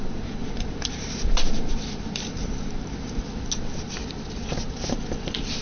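Small clicks and ticks of a plastic whistle-style USB TF card reader being handled and fitted together between the fingers, the loudest click about one and a half seconds in.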